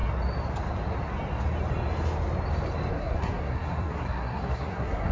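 Steady outdoor background rumble and hiss, with a few faint, very short high chirps.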